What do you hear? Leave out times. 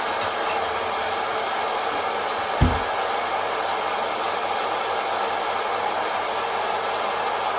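Kaffelogic hot-air coffee roaster running, its fan blowing the beans around in the roasting chamber with a steady whooshing hum.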